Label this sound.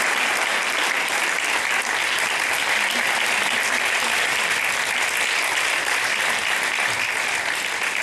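applause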